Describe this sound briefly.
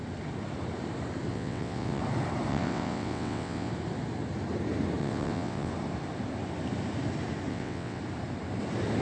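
Small sea waves breaking and washing up a sandy beach.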